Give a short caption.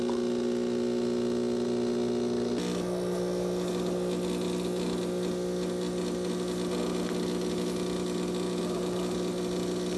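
Gourmia automatic espresso machine's water pump running steadily, pushing plain water through the brew head during the priming cycle before first use.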